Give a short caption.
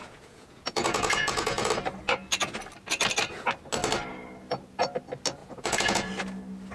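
Hammer striking a steel drift tube set in a bore of an aluminium gearbox casing.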